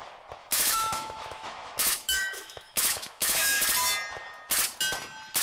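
Suppressed AR-style rifles firing a series of rapid bursts, the longest about a second, with steel targets ringing after the hits.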